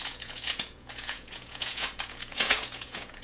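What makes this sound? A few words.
trading cards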